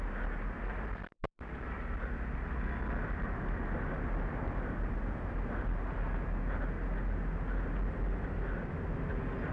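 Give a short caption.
Loud, low wind buffeting and motion noise on a small handheld camera's microphone carried by a runner, with faint regular footfalls.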